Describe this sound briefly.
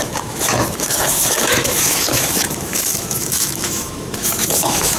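A small cardboard box being cut open with scissors and unpacked by hand: irregular snips, scrapes, and rustling of the flaps and paper insert.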